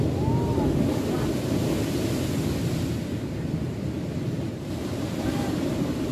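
Heavy surf breaking on a rocky shore, a steady low rushing with wind on the microphone. Just before the end a large wave crashes against the rocks, the loudest moment.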